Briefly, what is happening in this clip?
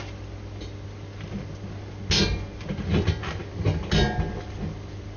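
Irregular clinks, clanks and knocks of metal tools and parts being picked up, set down and worked by hand, with a few louder knocks, over a steady low hum.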